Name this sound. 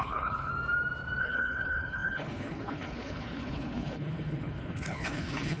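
siren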